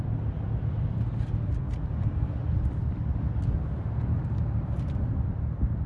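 Steady low rumble of motor traffic, with a few faint light clicks.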